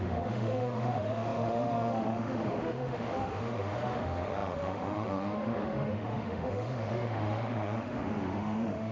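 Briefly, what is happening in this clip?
Motocross sidecar outfits racing, their engines revving up and down over and over as they accelerate, corner and jump, with no let-up.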